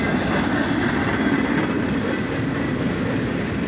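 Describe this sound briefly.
Double-stack intermodal freight train's well cars rolling past close by.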